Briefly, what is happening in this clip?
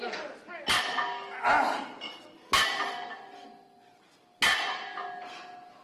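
A barbell loaded with 405 lb of iron plates set down on the gym floor at every rep of snatch-grip deadlifts.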